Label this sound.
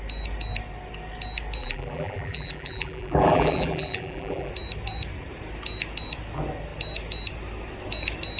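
remote controller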